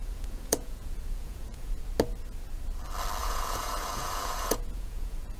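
Pushbutton switches on a DIY stereo FM radio kit clicking twice. Then about a second and a half of hiss comes from the radio through a small speaker as it tunes, cut off by another click.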